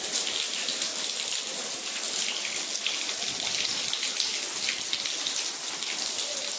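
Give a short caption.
Heavy rainwater falling and splashing in a dense, steady patter of drops, the water that is flooding the building.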